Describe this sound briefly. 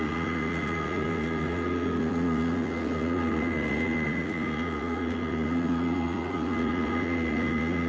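Sanitaire SC899 commercial upright vacuum cleaner running steadily on carpet.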